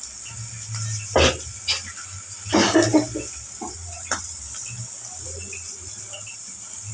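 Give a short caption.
Egg masala cooking in an open pot.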